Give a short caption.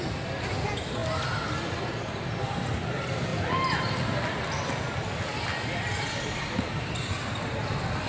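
Basketball game in a large gym: a ball bouncing on the hardwood floor as it is dribbled, sneakers squeaking briefly, and indistinct shouts from players and spectators, all echoing in the hall.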